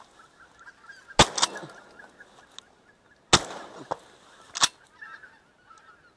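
Shotgun shots from two hunters firing at geese overhead: two almost together about one and a half seconds in, then single shots at about three and a half and five seconds, and another right at the end. Geese honk faintly between the shots.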